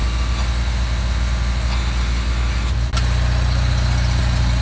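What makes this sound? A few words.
motor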